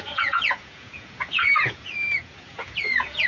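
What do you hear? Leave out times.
A flock of broiler chickens calling continuously: many rapid, high-pitched peeps over lower, drawn-out clucking calls.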